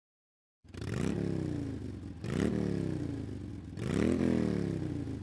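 Harley-Davidson Sportster 1200's air-cooled Evolution V-twin engine running and revved three times, each rev rising quickly in pitch and falling back slowly. It starts about a second in.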